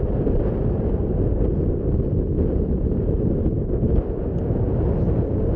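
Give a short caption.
Wind buffeting the microphone of an action camera on open water: a steady, loud, low rumble.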